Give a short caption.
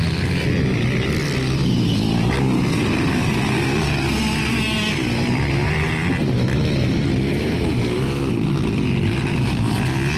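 Several dirt bike engines revving up and down as the bikes race over a rough grass track, their pitch rising and falling continuously and overlapping.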